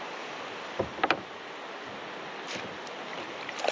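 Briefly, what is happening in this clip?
Steady rush of river water from nearby rapids.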